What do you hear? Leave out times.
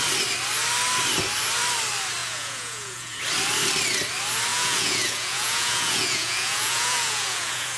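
Ryobi D43 3/8-inch corded drill with a planetary gearbox boring holes in wood with a twist bit.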